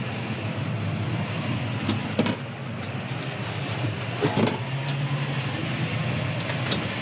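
John Deere 6R tractor running steadily, heard from inside the cab as a low hum, with a few knocks or rattles, the loudest about two seconds in and again about four seconds in.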